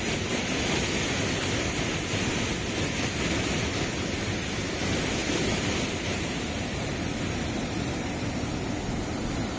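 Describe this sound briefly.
Fast mountain river rapids rushing over rocks: a steady, unbroken whitewater rush.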